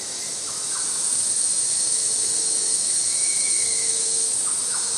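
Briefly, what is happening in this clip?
Tropical rainforest ambience: a steady high-pitched insect chorus, the loudest sound.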